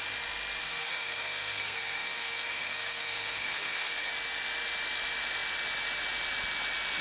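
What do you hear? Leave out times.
High-speed power drill running steadily, its bit grinding grooves and holes into a urethane skateboard wheel.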